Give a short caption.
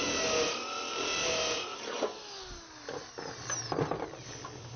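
Corded hammer drill with a masonry bit drilling through an aluminium flashing into a brick wall's mortar joint. It runs steadily in two long spells, each ending as the motor winds down, with shorter bursts and knocks between.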